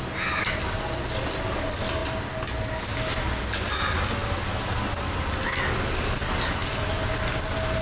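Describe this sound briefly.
Close-miked eating sounds: fingers squishing and mixing cooked rice and curry on a steel plate, with wet mouth clicks and chewing, as many small irregular clicks and squelches.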